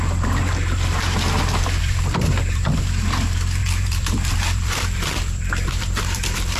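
Netted fish trap being hauled up out of the river against the side of a wooden boat: water trickles and splashes, with several sharp knocks in the second half as the trap's wooden frame bumps the boat.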